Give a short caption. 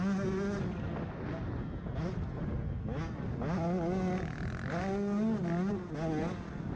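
Motocross bike engine heard from on board, revving up and down over and over as the rider accelerates, shifts and backs off around the dirt track.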